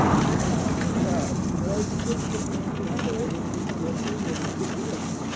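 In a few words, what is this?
wind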